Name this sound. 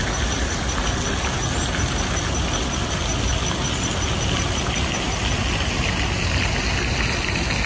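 ambient noise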